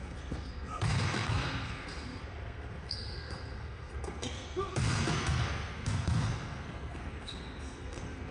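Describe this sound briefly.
A volleyball being struck and hitting the court in a large gym.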